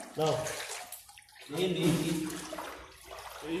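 River water sloshing and splashing around people wading chest-deep, with a man's short vocal exclamation near the start and a drawn-out vocal call about two seconds in.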